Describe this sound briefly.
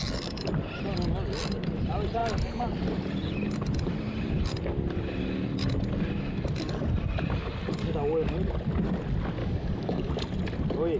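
Wind buffeting the microphone over choppy water lapping against a small boat, with scattered light knocks and clicks.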